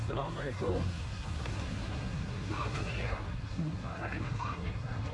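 Auto-rickshaw engine idling with a steady, low pulsing rumble, with voices talking over it in a few short bursts.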